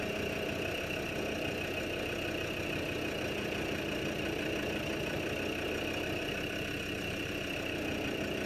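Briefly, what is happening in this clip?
Land Rover engine ticking over at a steady idle while the vehicle crawls slowly, with a constant high-pitched whine alongside.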